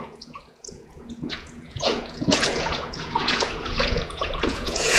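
Water from a hose spraying into and splashing off a plucked, gutted chicken carcass as it is rinsed out. The splashing is irregular and grows louder from about one and a half seconds in, strongest near the end.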